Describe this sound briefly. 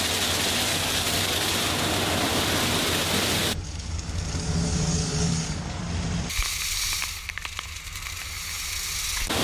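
Automatic car wash running on an open-topped Jeep: a steady rushing spray of water and rotating brushes, with a low machine hum underneath.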